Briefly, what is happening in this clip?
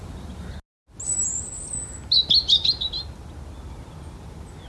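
Songbird chirping and twittering in short phrases of high thin notes, a falling whistle and quick trills.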